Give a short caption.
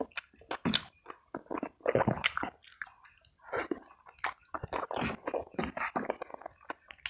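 Close-miked chewing and crunching as a person eats a hand-eaten meal of rice, fried fish and raw vegetables, with wet mouth sounds. The chewing comes in an irregular run of crackles with brief pauses between mouthfuls.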